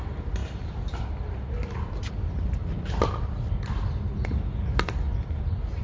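Pickleball paddles popping against the plastic ball and the ball bouncing on the hard court: sharp single clicks at irregular intervals, the loudest about three seconds in, over a steady low rumble.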